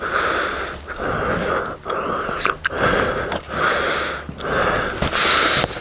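Rapid, heavy breathing close to a helmet-mounted microphone, one breath in or out about every second: a motorcyclist out of breath just after a crash.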